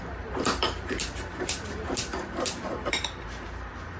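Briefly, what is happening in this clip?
Kitchen scissors cutting through a crisp baked tortilla pizza on a ceramic plate, with blades and plate clicking and clinking.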